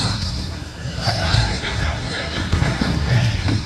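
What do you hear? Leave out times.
Basketball game noise in a reverberant gym: a ball bouncing on the hardwood floor, sneakers squeaking and players and spectators talking and calling out.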